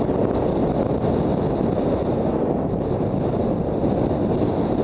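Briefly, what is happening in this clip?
Steady wind rush over the microphone of a Honda CB400 Super Bold'or motorcycle under way, with engine and road noise blended underneath.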